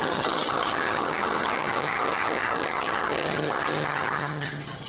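Audience applauding, a dense patter of many hands clapping that dies away about four and a half seconds in.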